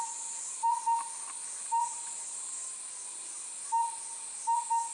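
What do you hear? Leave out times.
Collared owlet calling: short, mellow whistled hoots on one pitch, in small groups of two to four notes repeated again and again. A steady high insect hiss runs underneath.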